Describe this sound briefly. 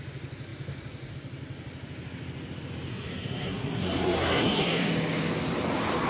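Motorcycle engines running.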